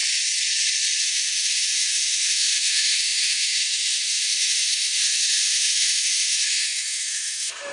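Angle grinder with a flap disc sanding the steel head of a cross-peen hammer: a steady, high hiss that breaks off near the end.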